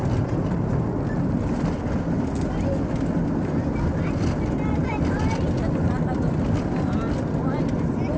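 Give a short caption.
Steady low rumble of a vehicle's engine and road noise, heard from inside the cabin while it drives along.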